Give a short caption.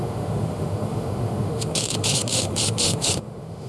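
Crackling, scratching static in an earbud as its TRS plug is touched to the nails of a potato battery, testing the left channel of the repaired earbud. There are a few crackles early.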